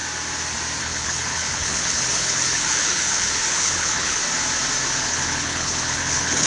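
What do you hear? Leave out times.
An SUV's engine running as it drives slowly into a garage and stops.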